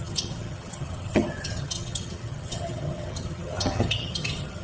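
Soft wet squishing and small sticky clicks of oiled hands pressing and sealing mashed potato-and-bread dough around a cheese ball, with one sharper click about one and a half seconds in, over a low steady hum.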